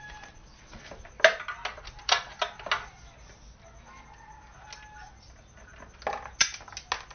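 Sharp metallic clinks and knocks of a wrench working the rear shock's upper mounting bolt loose on a scooter frame. They come in one cluster about a second in and another around six and a half seconds in.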